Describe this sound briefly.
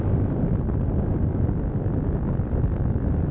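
Yamaha YS125 motorcycle with a Leovince aftermarket exhaust, its single-cylinder four-stroke engine running at steady revs while climbing, heavily mixed with wind rushing over the microphone.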